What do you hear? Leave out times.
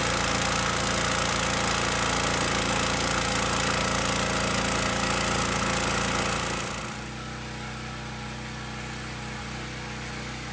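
Simpson 3200 psi gas pressure washer with a Kohler engine running steadily.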